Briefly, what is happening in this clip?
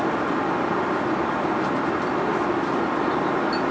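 Steady jet airliner cabin noise in flight: an even rush of engine and airflow noise, with a few faint ticks.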